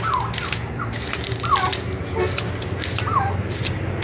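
A bird calling faintly three times, each a short falling call, with scattered light clicks in between.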